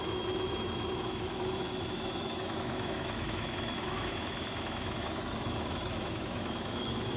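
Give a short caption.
Beko WS832425s washing machine on its final spin.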